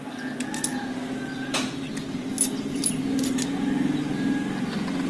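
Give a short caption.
Small metal parts of a spinning reel's drag and spool assembly clinking and tapping as they are handled and taken apart: a few sharp clicks.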